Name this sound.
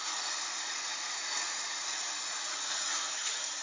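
hair dryer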